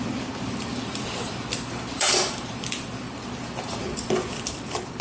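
Haircutting shears and a cutting comb worked through a mannequin's wet hair: scattered small snips and clicks, with one louder, brief rustling burst about two seconds in.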